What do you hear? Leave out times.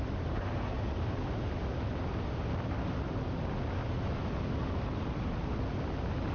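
Twin Mercury 225 outboards running at speed on a small boat under way through choppy sea, with wind rushing over the microphone: a loud, steady, unbroken rush.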